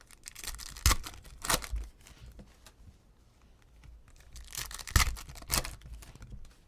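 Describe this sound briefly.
Foil packs and wrapping of a 2016 Panini Contenders Football card box being torn open, crinkling and tearing in irregular bursts with short pauses between them.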